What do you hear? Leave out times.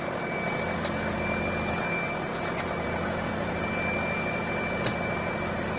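Fishing boat's engine running with a steady low drone, a thin high whine coming and going above it, and a few sharp knocks from fish being handled on deck.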